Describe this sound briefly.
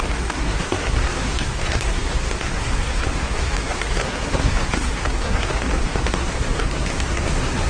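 Steady rain falling, with scattered sharper drop hits and a low rumble underneath.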